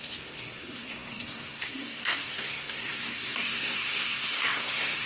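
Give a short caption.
Minced garlic sizzling in hot oil in a steel wok as it is sautéed, with a metal spatula scraping and clicking against the pan while it is stirred.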